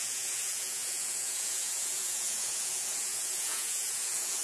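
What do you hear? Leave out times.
Iwata compressed-air spray gun spraying filler primer: a steady, loud hiss of air and atomised paint, held without a break.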